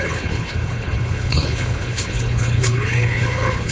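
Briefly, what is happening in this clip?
Newborn kittens mewing: three thin, high calls, the last one rising in pitch.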